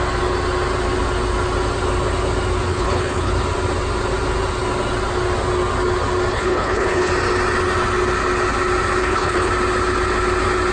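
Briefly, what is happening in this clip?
Monarch Model K engine lathe running under power with its spindle and chuck turning.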